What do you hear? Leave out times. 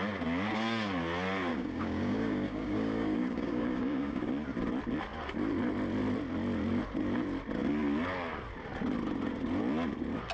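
2017 Yamaha YZ250 two-stroke dirt bike engine revving up and down as it is ridden over rough trail, with short knocks and rattles from the bike.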